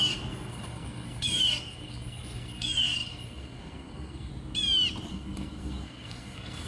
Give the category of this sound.
Soundscapes > Urban